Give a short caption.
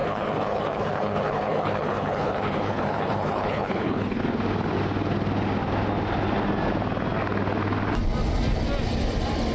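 Marine Corps UH-1Y Venom helicopters running close by, with turbine whine and steady rotor noise.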